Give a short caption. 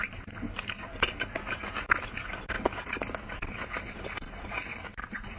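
Close-miked eating sounds: a person chewing and smacking mouthfuls of rice and chicken curry eaten by hand, an irregular stream of small clicks and crackles.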